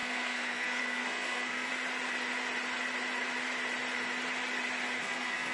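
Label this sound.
blender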